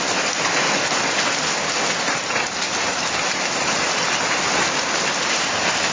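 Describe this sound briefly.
Heavy hail falling: a dense, steady clatter of countless hailstones hitting the ground.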